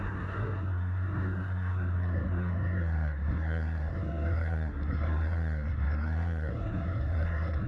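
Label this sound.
RC boat motor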